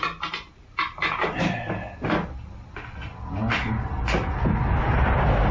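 Light clicks and knocks of metal hardware against the plastic dump cart's handle bracket as a washer and nut are fitted by hand, with two sharper clicks about three and a half seconds in. A broad rushing noise swells up near the end.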